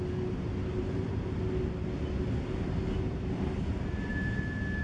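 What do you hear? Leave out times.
Loaded freight gondola cars carrying pipe rolling past with a steady rumble of steel wheels on rail.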